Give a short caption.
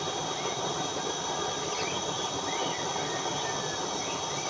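Waste-oil burner stove running: a steady, even rushing hiss from the burner.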